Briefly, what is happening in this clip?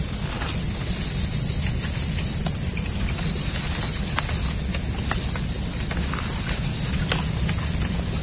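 Insects droning steadily at one high pitch.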